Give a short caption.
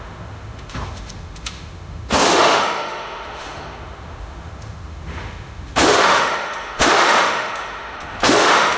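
A Mauser HSc pistol in .32 ACP firing single shots at an irregular pace, about a dozen in all. Each sharp report trails off in a reverberant ring, with a few fainter reports in between.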